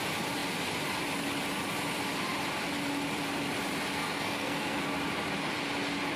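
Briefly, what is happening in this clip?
Pellet mills running in a factory: loud, steady machine noise with a constant hum underneath.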